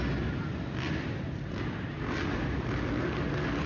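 Dirt bike engines running on an indoor supercross track, mixed with a general arena din.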